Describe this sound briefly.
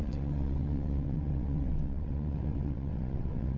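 Car driving at low speed with the roof down: a steady low rumble of engine and road noise heard from inside the open cabin.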